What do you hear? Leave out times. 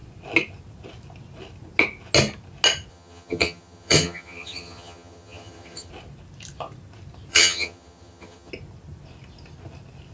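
Spoon clinking against a bowl of crunchy cereal in sharp, irregular strikes, with chewing in between.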